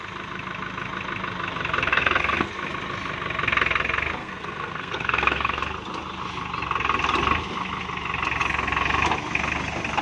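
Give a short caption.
Farmtrac tractor's diesel engine running under load while its PTO-driven rotary tiller churns through roadside brush and soil.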